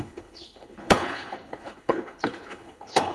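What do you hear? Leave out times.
Plastic trim-removal tools prying the trim panel off a Range Rover Evoque's rear door: a run of sharp clicks and snaps as the panel's retaining clips are worked loose, with plastic rubbing and rattling between them. The clips sit tight, so the prying goes on at length.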